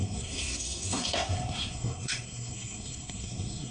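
Insects chirping steadily in high, thin tones, with a rustling burst of noise about half a second to one and a half seconds in and a single sharp click just after two seconds, the loudest sound.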